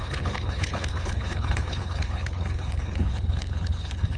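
Ghost Robotics quadruped robot walking: a steady low motor hum with quick, irregular clicks from its joints and feet as it steps.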